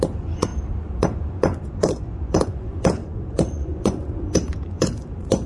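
Hammer striking an amethyst crystal over and over, crushing it into fragments and powder: sharp blows about two a second, some with a short high ring.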